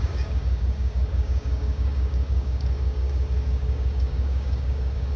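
Steady low rumble with a faint constant hum from a standing Amtrak Superliner train idling at the platform. A single sharp knock comes near the end.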